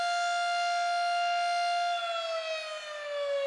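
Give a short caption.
Federal Signal Model 5 outdoor warning siren sounding for a routine test.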